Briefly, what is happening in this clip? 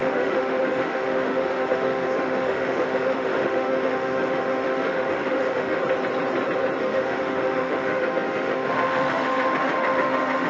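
Homemade electric motor on a converted lawnmower running with a steady hum.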